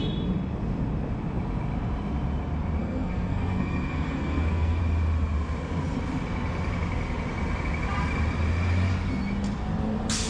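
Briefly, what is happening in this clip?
Steady city riding noise heard from an electric bike's handlebars: low traffic rumble and road noise throughout.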